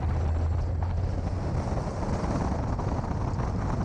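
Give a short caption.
Steady wind rush over the bonnet-mounted camera's microphone as a 2006 Mini Cooper S drives at road speed, mixed with low engine and road rumble.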